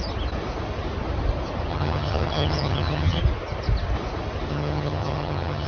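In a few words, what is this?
wind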